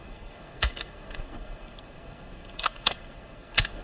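Nerf N-Strike Elite Strongarm blaster being worked and fired: a single click about a second in, a quick pair of clicks near three seconds as the priming slide is pulled back and pushed forward, then the sharper click of the dart being fired just before the end.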